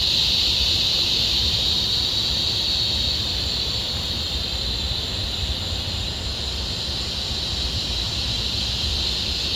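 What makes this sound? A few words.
cicada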